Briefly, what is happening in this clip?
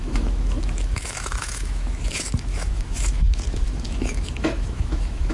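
Cat chewing and crunching on a small whole fish: a run of irregular crisp crunches and bites over a steady low rumble.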